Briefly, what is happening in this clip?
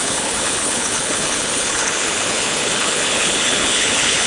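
Milling machine spindle running with a spiral end mill cutting steel.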